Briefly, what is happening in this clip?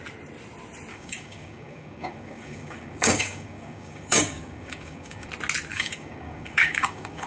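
Five eggs cracked one after another into a glass bowl.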